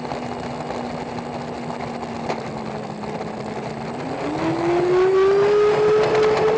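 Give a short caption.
Dynam Turbo Jet RC plane's electric motor running, heard from inside the cockpit: a steady whine with a strong harmonic drone that the owner blames on imbalance.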